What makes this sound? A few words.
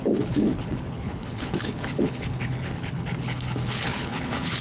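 log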